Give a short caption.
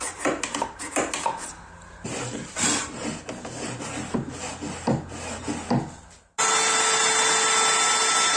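Makita cordless drill running briefly as it drives a screw.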